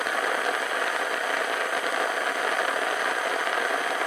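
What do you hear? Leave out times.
Gas torch flame burning steadily against an iron crucible, a constant rushing hiss.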